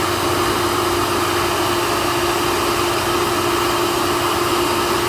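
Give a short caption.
Bee vacuum running steadily, its motor drawing air through a flexible hose held against honeybees on the comb, giving a constant hum with a steady tone.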